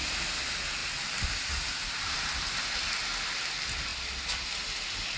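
Steady rain falling on wet pavement and puddles: an even hiss with a few faint drip ticks.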